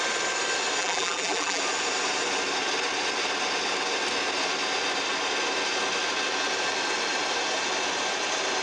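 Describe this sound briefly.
Metal lathe boring out the inside of a spinning metal workpiece with a boring bar: a loud, steady scraping cut carrying many high ringing tones, the chatter of the boring bar in the bore.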